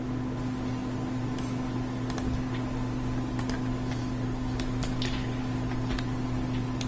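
Clicks of a computer mouse and keyboard at irregular intervals, over a steady low hum.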